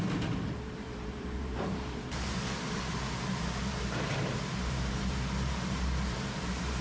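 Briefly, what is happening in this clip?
Kitchen knocks over a steady low hum.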